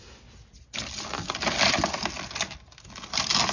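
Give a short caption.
Tangled costume jewelry being handled and pulled apart.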